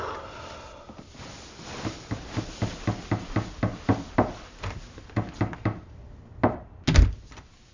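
Rapid knocking and hammering, about four blows a second, from work on the crawl space overhead, with one heavy thud near the end. A short creaking sound comes just before the knocking starts.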